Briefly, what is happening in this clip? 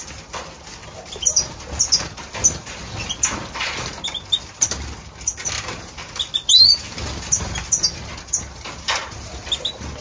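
European goldfinches giving short, high calls and fluttering their wings as they land on and feed from a tray of dandelions.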